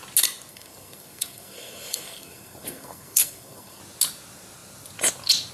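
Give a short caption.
Close-up mouth sounds of eating fish head in curry by hand: wet lip smacks and sucking clicks scattered through.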